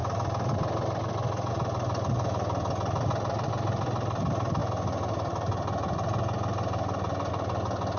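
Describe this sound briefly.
An engine running steadily.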